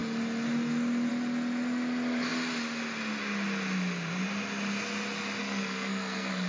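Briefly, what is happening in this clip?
Case IH pulling tractor's diesel engine at full throttle, hauling a weight-transfer sled, with a high steady whistle over the engine note.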